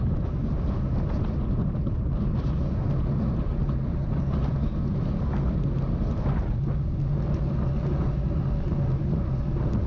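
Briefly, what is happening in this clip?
Loud, steady wind rush on the microphone of a camera mounted on a road bike riding at speed in a race pack, with a constant low rumble underneath.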